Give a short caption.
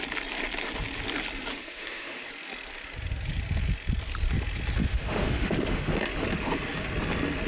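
Mountain bike rolling over bumpy grass pasture: a steady rush of tyres and air, with the bike's drivetrain and frame clattering over the rough ground.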